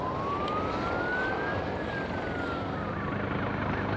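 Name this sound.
siren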